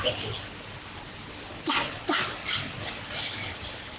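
A pet dog making a few short, faint vocal sounds, mostly in the second half.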